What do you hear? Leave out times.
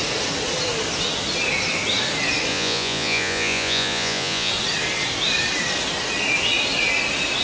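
Nature ambience: many birds calling and chirping over a steady background hiss.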